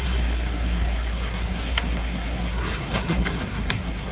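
Vehicle engine idling with a steady low rumble, with a few sharp clicks and knocks in the second half.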